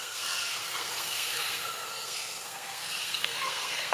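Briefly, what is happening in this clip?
Forest ambience: a steady high hiss with scattered short high-pitched calls and a few sharp clicks.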